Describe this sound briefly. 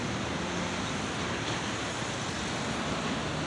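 Electric tram pulling away from a stop.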